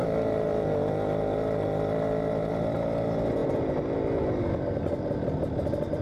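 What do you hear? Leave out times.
Kawasaki Ninja RR two-stroke motorcycle engine running steadily under way, its pitch rising and easing gently as the throttle changes.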